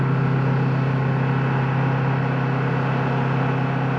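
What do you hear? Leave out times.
Steady machine drone: a low hum with several overtones, unchanging in pitch and level.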